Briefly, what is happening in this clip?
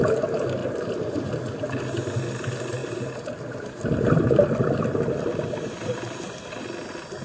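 Scuba diver breathing through a regulator underwater: a brief inhalation hiss.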